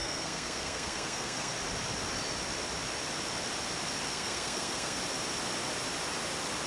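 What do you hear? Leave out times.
Steady, even rushing hiss with a faint constant high-pitched whine above it.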